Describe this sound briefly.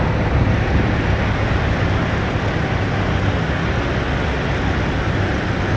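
A vehicle engine idling steadily, a low rumbling hum.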